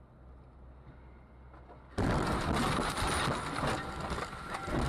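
A car crash recorded from inside the dashcam car. Low road hum gives way, about two seconds in, to a sudden loud impact, followed by continuous loud crunching and knocking as the car runs off the road onto the verge.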